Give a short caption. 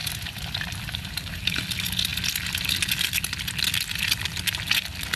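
An egg frying in oil in a small pan over a wood campfire.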